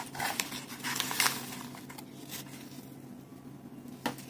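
Crinkling and rustling of paper and foam packing peanuts as hands rummage through a small cardboard box, busiest in the first two seconds and then easing off. A single sharp click near the end.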